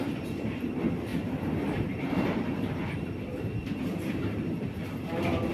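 Wheels of rolling suitcases rumbling and clattering over the floor of an airport jet bridge, mixed with footsteps.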